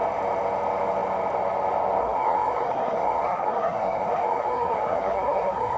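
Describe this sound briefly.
UAZ-469 off-roader's engine running at steady high revs under load as it strains to crawl up a muddy gully bank.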